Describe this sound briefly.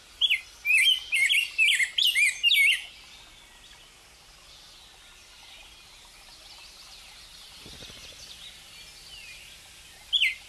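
Rose-breasted grosbeak (degollado) singing.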